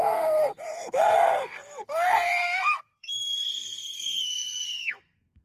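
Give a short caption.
A little girl's high-pitched playful screams.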